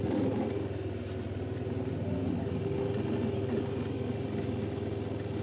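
Steady low engine hum, like an idling diesel, with faint distant voices.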